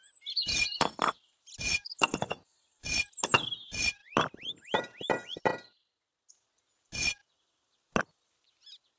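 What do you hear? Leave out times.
Miniature clay bricks and small toy parts clicking and knocking as they are handled, in separate short sharp clicks with silent gaps between.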